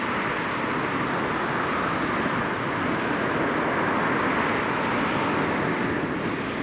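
Steady rushing noise of road traffic on a busy city street, growing a little louder about midway.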